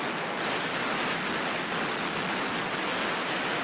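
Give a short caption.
Steady rush of wind and road noise from a Bajaj Pulsar 220 motorcycle ridden at highway speed, around 95 km/h, with no engine note standing out.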